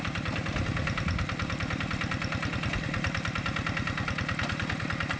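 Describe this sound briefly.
Kubota single-cylinder diesel engine of a walking hand tractor running steadily with a fast, even chug as it pulls a plough through a wet rice paddy.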